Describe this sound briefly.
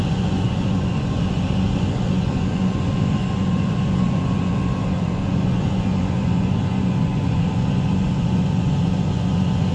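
1975 Dodge Bighorn tandem-axle truck tractor's diesel engine running steadily while the truck drives on the road, heard from inside the cab as a constant low drone with road noise.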